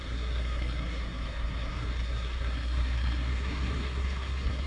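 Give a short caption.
Adly Hurricane 320 quad's engine running under way.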